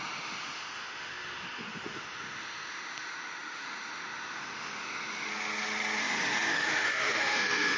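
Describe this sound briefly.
Radio-controlled scale AS350 helicopter in flight.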